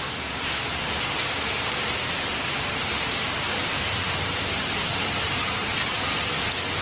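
Steady, even hissing noise with no distinct knocks or clicks.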